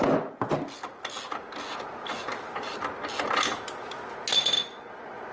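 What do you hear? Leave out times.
Socket ratchet wrench clicking in short strokes while loosening a brake caliper bolt.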